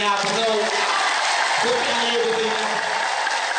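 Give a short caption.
A man's voice through a microphone in chanted, sung delivery, holding long steady notes.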